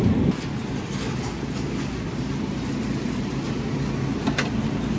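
Steady low hum of a supermarket's refrigerated display cases and ventilation, louder for the first half second, with a faint click about four and a half seconds in.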